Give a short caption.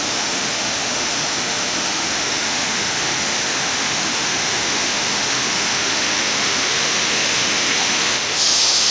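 Waterfall: the steady, loud noise of falling water.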